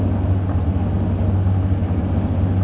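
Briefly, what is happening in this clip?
A Hoover tumble dryer and a Samsung washing machine running side by side: a steady machine drone with a strong low hum, from the dryer's motor and fan and the turning drums. The Samsung is into its rinse after the main wash, while the Hoover is still on its main dry.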